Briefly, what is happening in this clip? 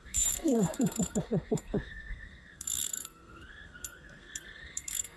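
A small spinning reel's drag clicking in buzzing bursts as a hooked fish pulls line off against the bent rod.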